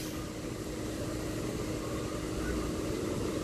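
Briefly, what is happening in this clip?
Taiwan Railway EMU3000 electric multiple unit humming steadily at a standstill, a low rumble with a faint steady tone over it.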